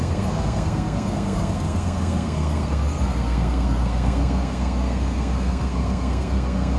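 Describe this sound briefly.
Inside a 2017 Gillig BRT 40-foot transit bus under way: steady low engine and road drone.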